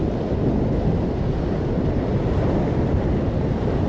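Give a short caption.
Ocean surf breaking and washing up a pebbly sand beach.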